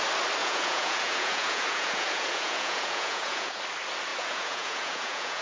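Mountain stream cascading down a rocky ghyll: a steady rush of falling water that slowly fades, with a small drop about three and a half seconds in.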